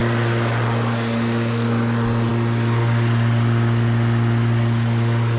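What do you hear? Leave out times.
Spear & Jackson S4037CR 40V cordless rotary lawnmower running while cutting grass: a steady electric motor and blade hum.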